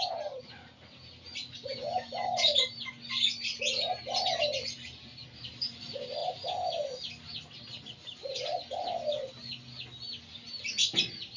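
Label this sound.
dove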